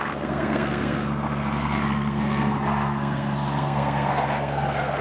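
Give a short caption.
Race car engines at full throttle as cars accelerate up and past one after another. The engine notes climb and fall through the gears, and the sound changes abruptly several times as one clip cuts to the next.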